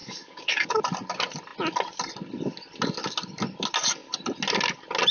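An idle speed control actuator being worked loose and pulled off a car's throttle body by hand: a run of irregular plastic and metal clicks and rattles.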